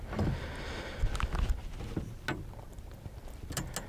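Scattered light clicks and knocks of fishing rods and tackle being handled in a boat, with a brief soft rustle about half a second in and two quick clicks near the end.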